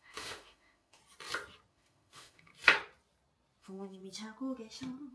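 Kitchen knife chopping an onion on a wooden cutting board: a handful of separate knocks, the loudest about two and a half seconds in. A person's voice is heard briefly near the end.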